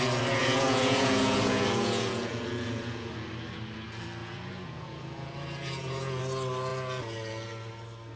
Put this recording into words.
british motorcycle grand prix 2019 ... moto grand prix free practice four ... and commentary ... copse corner ... lavalier mics clipped to sandwich box ...